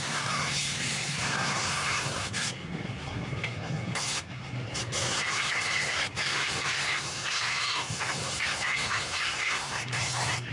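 Hand-pump pressure sprayer hissing as it jets cleaning fluid onto a metal motorcycle engine side cover over a basin. The spray stops for a moment a few times, and is louder and more spattery in the second half.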